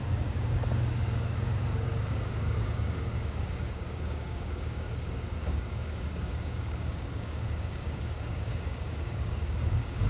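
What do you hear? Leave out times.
Diesel engine of heavy earthmoving equipment running steadily at a low pitch.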